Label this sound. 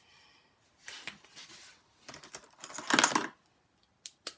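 pencil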